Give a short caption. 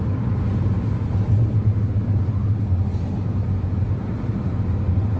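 Steady low rumble of a car's engine and tyres on a paved road, heard from inside the moving car.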